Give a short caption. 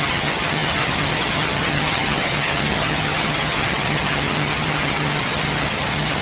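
Steady, soft rain falling: an even hiss with faint scattered drop ticks.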